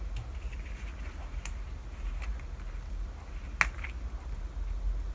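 Light clicks and soft crinkles of fingertips pressing and smoothing a sticker onto a vellum paper tag, about half a dozen small clicks with the sharpest a little past three and a half seconds in.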